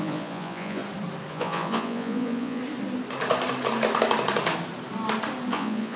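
Plastic baby walker and its rattle-toy tray jingling and clattering as it is handled and knocked: a few separate clacks, then a dense run of jingling clatter about halfway through, the loudest part.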